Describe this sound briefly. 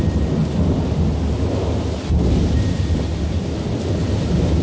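Thunder rumbling with steady rain.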